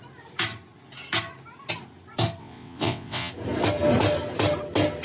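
Repeated sharp hammer-like knocks on metal, about one every two-thirds of a second, coming quicker and with some ringing near the end.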